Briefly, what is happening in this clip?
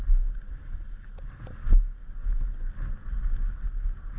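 Downhill mountain bike ridden fast down a dirt trail, heard from a helmet camera: wind buffeting on the microphone over a steady rush of tyres, with the bike rattling and knocking over roots and rocks.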